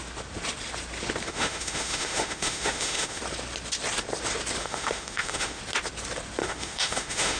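Cloth diaper cover being wrapped and fastened over a prefold on a plastic doll: soft fabric rustling with a scattering of sharp clicks, the loudest in the second half.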